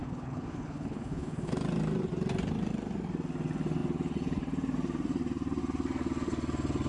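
Doodlebug mini bike's small four-stroke single-cylinder engine running steadily at speed as the bike rides up close, getting louder about one and a half seconds in. This is a top-speed run testing a newly changed carburetor jet.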